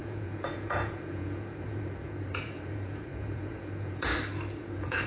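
A metal spoon and fork clink and scrape against a ceramic plate in about five short sharp knocks, the loudest about four seconds in, over a low steady hum.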